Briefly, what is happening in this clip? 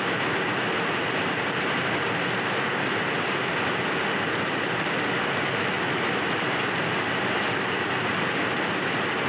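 Heavy rain pouring down onto wet paving, a steady, dense rush of falling water.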